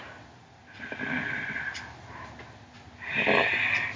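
A person making two short, noisy breathy sounds, like snorts or laughs breathed out through the nose: one about a second in and a louder one near the end.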